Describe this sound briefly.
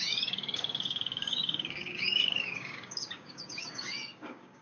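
Silver agate canary singing.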